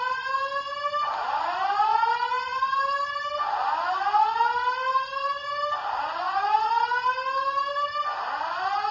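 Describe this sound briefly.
Simplex 4100U voice-evacuation fire alarm speakers sounding a whoop tone.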